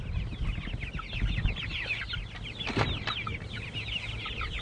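A flock of young white meat chickens peeping without a break: many short, high, falling peeps overlapping. There is a single knock about three seconds in.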